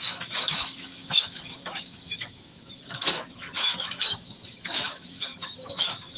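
Sumitomo hydraulic excavator working its bucket through wet mud and brush: irregular crunching, scraping and snapping of branches with metallic clinks, over the faint low hum of the engine.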